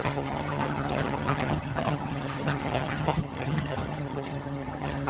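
Water splashing irregularly as a swimmer kicks and strokes across a pool, over a steady low hum.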